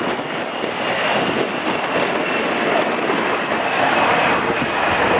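Jet airliner engines running: a steady rushing roar with a faint high whine, mixed with wind buffeting the microphone.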